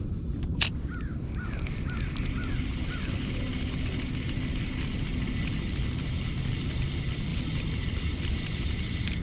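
A bird calling a quick series of about six short, rising-and-falling notes, over steady low background noise, with one sharp click just before the calls begin.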